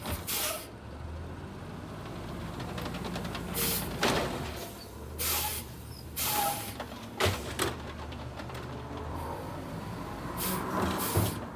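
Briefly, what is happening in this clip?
Refurbished 2009 Autocar dual-axle automated side-loader garbage truck working the curb.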